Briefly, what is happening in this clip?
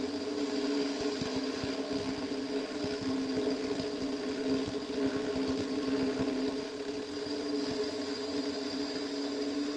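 Mastermax MX-801 angle grinder running steadily with a core bit, cutting a hole through a stone countertop, its motor whine steady throughout.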